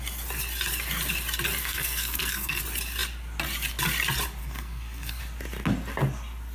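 Wire whisk stirring dry flour in a bowl: a scratchy swishing of the wires through the powder that dies down after about four seconds, followed by two sharp knocks near the end.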